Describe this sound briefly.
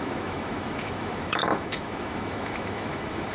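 Handling noise of a leather sheath and a wooden-handled knife on a wooden workbench.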